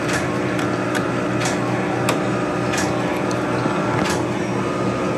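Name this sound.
machine hum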